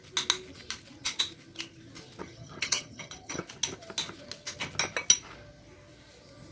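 Metal spoon clicking and scraping irregularly against a bowl while stirring mashed tofu, stopping about five seconds in.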